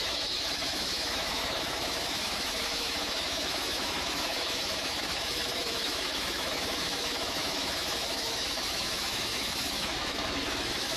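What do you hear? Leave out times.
Homemade circular sawmill powered by a stationary engine, running steadily while its blade cuts lengthwise through a coconut palm log: the engine's drone mixed with the hiss of the saw in the wood.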